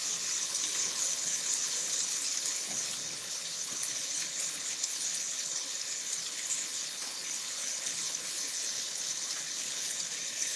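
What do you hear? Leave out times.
Yamagata beef steak and sliced pieces sizzling on an electric griddle plate: a steady, high sizzle dotted with small crackling pops.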